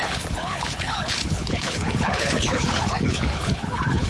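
Indistinct voices of children and adults talking in the background.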